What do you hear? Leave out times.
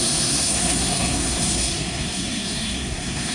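CSX diesel freight train rolling past: a steady low rumble of locomotive and cars, with the high squeal of steel wheels on the rail.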